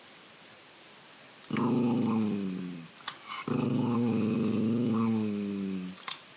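Bolognese dog 'singing' for a treat: two long, low, moaning howls about two seconds apart, the second longer, each sliding down in pitch as it fades. It is begging for its favourite treat sticks.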